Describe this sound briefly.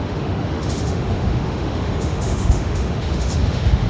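Small songbirds twittering: scattered short, faint high chirps over a steady low background rumble.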